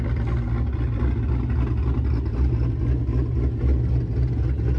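Pontiac G8 engine idling with a loud, deep, choppy exhaust rumble and no revving.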